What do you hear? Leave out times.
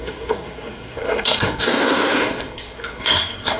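A person slurping hand-pulled noodles from chopsticks.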